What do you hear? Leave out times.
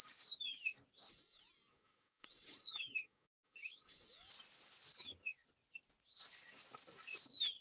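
High-speed air-turbine dental handpiece (drill) run in about five short bursts.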